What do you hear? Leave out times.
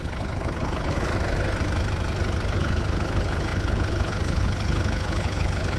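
SsangYong Korando's engine idling steadily.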